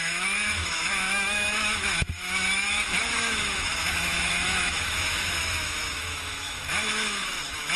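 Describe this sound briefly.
Honda CR80 two-stroke single-cylinder engine of a shifter kart, recorded onboard, revving hard and falling back again and again as the kart accelerates out of corners and brakes into them.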